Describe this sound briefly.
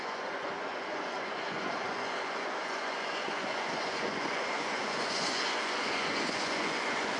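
Peppercorn A1 Pacific steam locomotive 60163 Tornado and its train of coaches running past on the rails.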